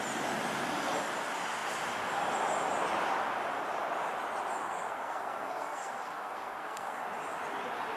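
Outdoor background noise, a steady rushing haze that swells about two to three seconds in and then eases off, with a few faint high chirps now and then.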